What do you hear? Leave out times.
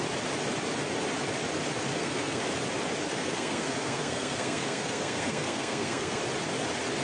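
Waterfall pouring into a rock pool: a loud, steady rush of water.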